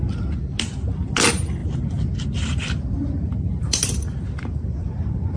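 Small metal parts or hand tools clinking onto a concrete floor during fork disassembly. There is a light click, then a sharp, ringing clink about one and a half seconds in, and a second ringing clink with a short rattle about four seconds in.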